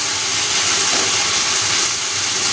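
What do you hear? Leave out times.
Beef slices and shiitake mushrooms sizzling steadily in a hot frying pan as they are stir-fried, with a wooden spatula stirring and scraping through them.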